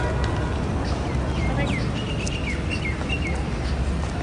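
Street traffic rumble with small birds chirping for a couple of seconds in the middle, and a short horn toot near the end.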